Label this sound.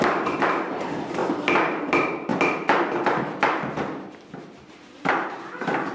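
mallet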